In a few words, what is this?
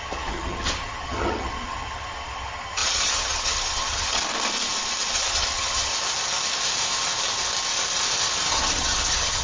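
welder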